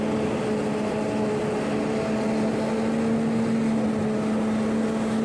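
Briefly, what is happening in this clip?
Claas Jaguar 870 self-propelled forage harvester chopping maize, its engine and chopper giving a loud, steady drone with a constant hum, mixed with the diesel engine of a New Holland tractor pulling a silage wagon alongside.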